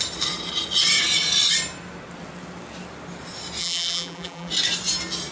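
Scraping on a hot iron tawa as an onion paratha is dry-roasted, in two main strokes about a second in and about four seconds in, with a shorter one near the end.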